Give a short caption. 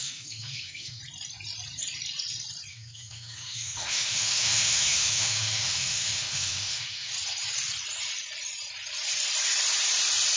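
Battered, pre-boiled chicken pieces deep-frying in hot oil, sizzling steadily and swelling louder several times as the pieces are moved with tongs. The chicken is being crisped and browned on the outside.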